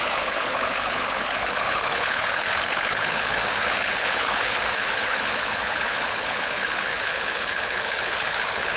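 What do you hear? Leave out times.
Tractor diesel engines running steadily while a trailer is hydraulically tipped to dump chopped corn silage.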